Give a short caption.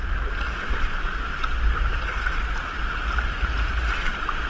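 Fast, choppy river water rushing and slapping against a kayak's hull and paddle as it is paddled downstream. It is a steady rushing hiss over an uneven low rumble, with irregular splashy peaks.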